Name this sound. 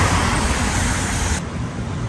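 wind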